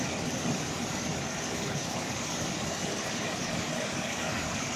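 Automatic car wash machinery running: the rotating brushes and drive motors make a steady, even whirring swish.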